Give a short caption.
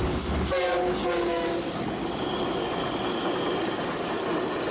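A diesel train passing close by.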